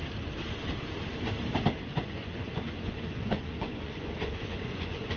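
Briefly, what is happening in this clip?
Passenger train running along the track: a steady rolling rumble from the carriages.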